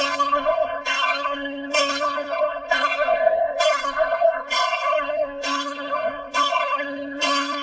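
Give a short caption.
Church bells rung close up in the belfry.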